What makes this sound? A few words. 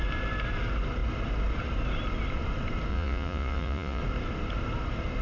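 wind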